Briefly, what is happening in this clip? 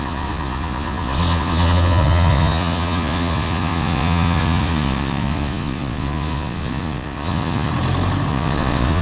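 Tractor diesel engine running as the tractor drives.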